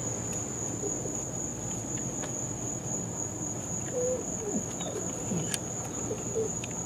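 Steady high-pitched trill of crickets, one unbroken tone that starts just after a brief gap near the start, with a few faint short chirps beneath it.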